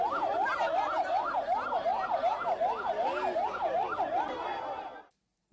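Siren sounding in a fast up-and-down yelp, about two and a half sweeps a second, over crowd noise. It cuts off suddenly near the end.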